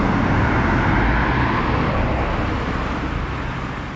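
Road traffic passing on the adjacent road: a steady noise with a heavy low rumble that swells about a second in and then slowly dies away near the end.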